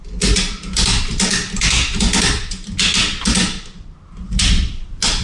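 Strap hardware on the straps hanging a kayak from the ceiling clicking as the straps are pulled and adjusted: a quick run of sharp clicks, about two close pairs a second, a short pause, then a few more clicks.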